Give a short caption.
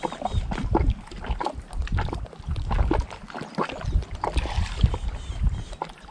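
Water lapping and slapping against the hull of a small fishing boat: irregular knocks and splashes over a low, uneven rumble.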